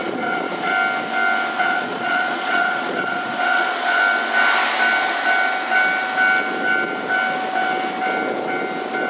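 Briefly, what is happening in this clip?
Keisei 3700 series electric train standing at the platform, with a steady high-pitched tone over a rumbling hum.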